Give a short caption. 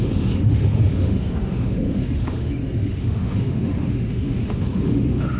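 Domestic cat purring in a steady low rumble as it is stroked, over a steady high trill of insects.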